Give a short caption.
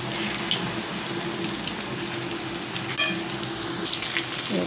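Gram-flour pakoras deep-frying in hot oil in a metal kadai, a steady sizzle, stirred with a slotted metal spoon. A few sharp clinks of the spoon against the pan come through.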